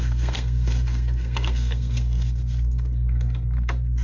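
Paper banknotes rustling and crinkling as they are counted and slid into a cash envelope, with a few sharp ticks, over a steady low hum.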